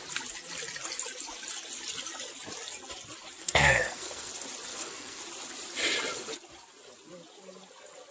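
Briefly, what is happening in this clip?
Running water trickling steadily.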